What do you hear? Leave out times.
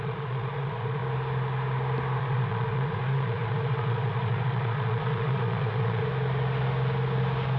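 Diesel-electric rail motor powered by two Detroit Diesel 6-71 two-stroke engines, working upgrade on a climb.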